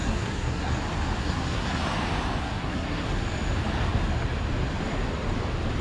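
Steady road traffic noise, a continuous deep wash of passing vehicles, swelling slightly about two seconds in.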